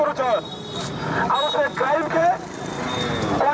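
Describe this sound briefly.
Speech: a man speaking into a hand-held microphone.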